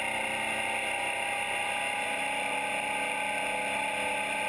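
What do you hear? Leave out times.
Suzuki DL650 V-Strom's V-twin engine running steadily at cruising speed, heard up close from the engine guard.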